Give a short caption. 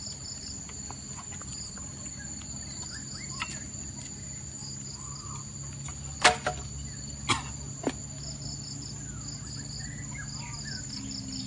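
Insects, crickets or similar, trilling and buzzing steadily at a high pitch, with a few faint bird chirps.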